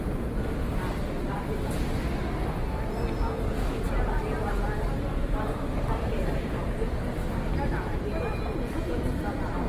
台大醫院, Taipei City - in the hospital
Waiting on payment and medicine cabinet stage, High-ceilinged hall, (Sound and Taiwan -Taiwan SoundMap project/SoundMap20121129-8), Binaural recordings, Sony PCM D50 + Soundman OKM II
Taipei City, Taiwan, 29 November 2012